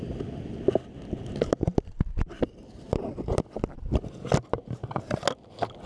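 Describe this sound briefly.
A long-tailed macaque handling a GoPro in its waterproof housing right at the microphone: irregular knocks, clicks and scraping of its hands on the case, with dry leaf litter rustling.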